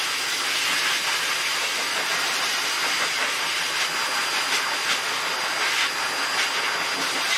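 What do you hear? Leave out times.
Professional high-velocity dog dryer blowing a steady, really loud rush of air through its hose, with a thin high whine running over the hiss.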